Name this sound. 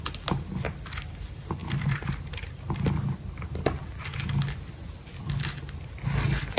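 kittens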